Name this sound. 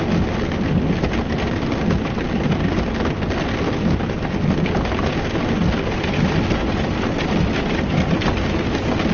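ambient noise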